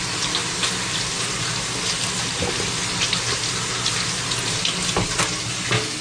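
Bacon frying in a pan over gentle heat: a steady sizzle with scattered small crackles and pops, over a steady low hum. One sharper knock comes about six seconds in.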